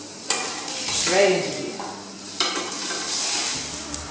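Zucchini slices sizzling on a hot ridged grill pan, with three sharp clicks of metal tongs against the pan and a stainless steel tray as the slices are lifted across.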